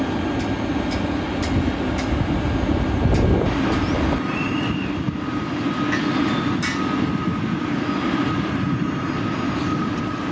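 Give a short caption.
Indian Railways express train running past, its wheels clattering over the rail joints.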